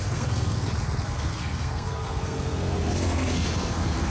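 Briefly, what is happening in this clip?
Roadside street noise: a steady low rumble of traffic under a constant hiss.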